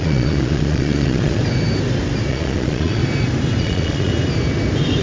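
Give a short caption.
Dense motorbike and car traffic heard from a scooter in the flow: a steady rumble of engines and road noise, with vehicle horns tooting several times.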